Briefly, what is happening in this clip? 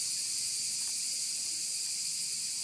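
Steady, high-pitched chorus of insects droning without a break.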